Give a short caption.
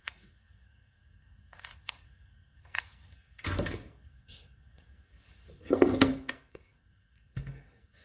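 Hand-assembly handling noise: scattered clicks and knocks.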